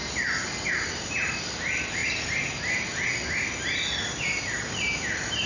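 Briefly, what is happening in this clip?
Tropical forest birds singing in series of quick repeated notes.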